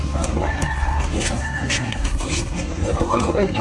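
A drawn-out animal call, one long level note lasting about a second and a half, over a low steady rumble, with faint voices near the end.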